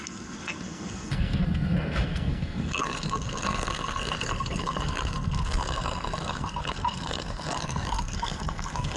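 Just-boiled water poured from a kettle into a pour-over coffee maker: a steady stream with a tone that holds, over a low rumbling noise that starts about a second in.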